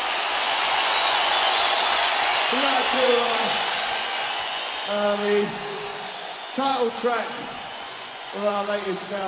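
Arena concert crowd noise between songs: a steady wash of cheering and applause. A man's voice breaks in briefly over it several times, from about two and a half seconds in.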